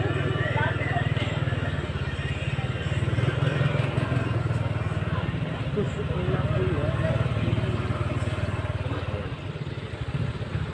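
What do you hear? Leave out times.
Motorcycle engine running as the bike rides through city traffic, with a steady low rumble from the engine and the road on the microphone.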